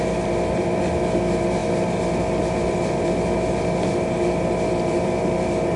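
Steady background hum with a faint hiss, made of several constant tones that neither change nor stop.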